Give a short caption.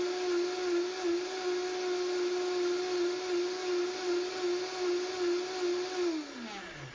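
Vitamix blender motor running at high speed with a steady whine while blending a frozen coffee drink with ice.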